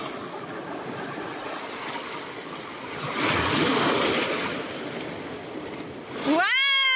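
Small sea waves lapping and washing over a pebble shore, swelling as a wave breaks about three seconds in. Near the end a loud high-pitched call rises and falls in pitch.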